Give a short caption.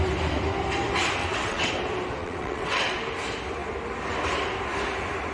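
Tokyo Metro Marunouchi Line subway train pulling out of an underground platform: a motor whine rising in pitch as it gathers speed, with the wheels clicking over rail joints, over a steady running rumble.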